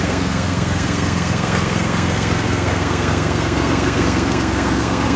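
An engine running steadily at an even speed, a low hum that holds the same pitch throughout.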